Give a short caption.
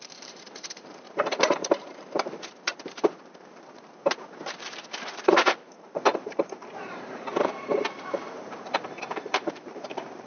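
Small metal and plastic parts of a CNC 3018 mini mill kit being handled and fitted together by hand: irregular clicks, taps and rattles, with a few short flurries of handling noise.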